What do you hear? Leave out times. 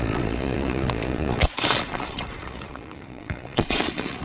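A Brothers Pyrotechnics Unmatched 5-inch canister shell fired from a mortar tube.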